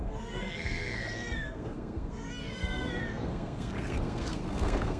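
Newborn baby crying: two wailing cries about a second each, the pitch falling away at the end of each, over a low rumble.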